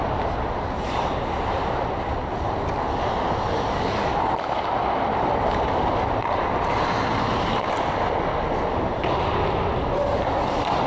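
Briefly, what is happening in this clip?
Ice hockey play close to the net: skate blades scraping and carving the ice, with frequent sharp clacks of sticks and puck hits.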